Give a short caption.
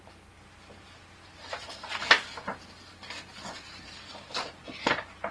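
A sheet of paper handled and moved about by hand, giving a scattered series of short, sharp crackles and rustles.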